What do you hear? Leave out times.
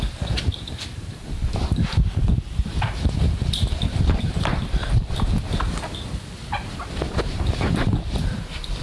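A cloth eraser rubbing across a whiteboard to wipe it clean, with many scattered short knocks and clicks over a steady low rumble.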